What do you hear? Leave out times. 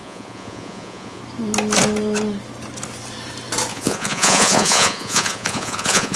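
Pattern-edged craft scissors clattering against one another as a hand rummages through a container of them.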